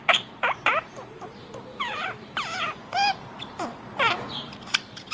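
Budgerigars chirping: an irregular series of about a dozen short, high chirps and squeaks, several sliding down in pitch.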